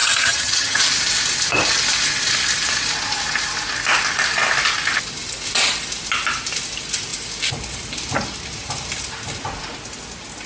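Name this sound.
frying pan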